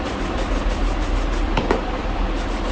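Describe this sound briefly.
Steady scrubbing on a shoe during cleaning and polishing, in quick continuous strokes over a low hum.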